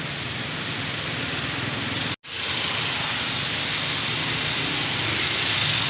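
Street ambience: a steady wash of traffic noise, cut off completely for an instant twice, about two seconds in and near the end.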